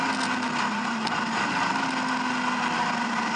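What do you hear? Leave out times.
BMW E36 M3 rally car's straight-six engine heard from inside the cabin.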